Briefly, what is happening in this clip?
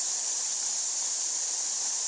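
Shallow, rocky stream running over stones: a steady, even rush of water that does not change.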